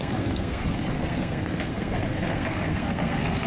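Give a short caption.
City street background noise.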